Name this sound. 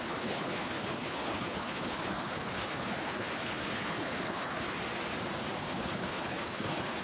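stream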